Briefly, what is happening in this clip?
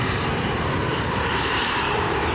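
Airliner flying low overhead.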